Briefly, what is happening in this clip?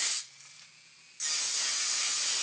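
Dremel rotary tool on a flex shaft running at high speed, its bit grinding at a rivet on the crib's metal frame to take it apart: a steady high-pitched hiss.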